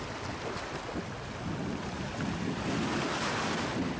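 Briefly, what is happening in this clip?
Small waves washing in over sand and around low rocks at the water's edge.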